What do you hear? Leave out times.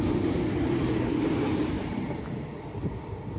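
Frecciarossa 1000 high-speed electric train passing close by, a steady loud rumble of wheels on rail with a rush of air.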